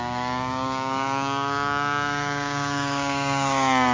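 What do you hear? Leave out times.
Radio-controlled aerobatic airplane's propeller and motor working the throttle through a hover.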